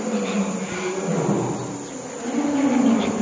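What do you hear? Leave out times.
Flying insects buzzing close by, their hum swelling and bending up and down as they pass, over a steady high drone of insects.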